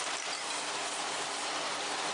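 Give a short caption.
Glass vial forming machine running: a steady hiss from its burner flames heating the glass tubes, with scattered light clicks from the rotating mechanism and a faint steady hum under it.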